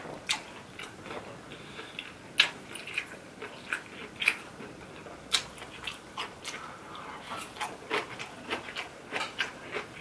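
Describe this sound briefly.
Close-miked chewing of crispy deep-fried battered pork in sweet-and-sour sauce (tangsuyuk): irregular crunches and bites with wet chewing in between.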